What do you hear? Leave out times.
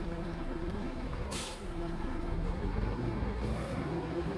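Scania CN94UB OmniCity city bus heard from inside the passenger cabin while driving: steady diesel engine and road noise.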